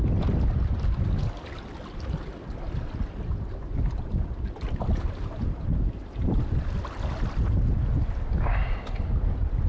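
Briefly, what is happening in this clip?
Gusty wind buffeting a head-mounted action camera's microphone, a rumbling roar that rises and falls in gusts, with water lapping against shoreline rocks beneath it.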